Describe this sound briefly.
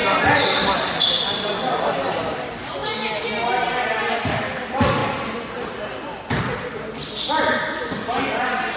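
Basketball game sounds in a gym with a hard echo: a basketball bouncing on the hardwood floor, many short thuds through the whole stretch, with short high sneaker squeaks and players, coaches and spectators calling out.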